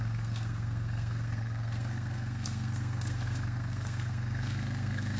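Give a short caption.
Quad bike engine running steadily at low revs.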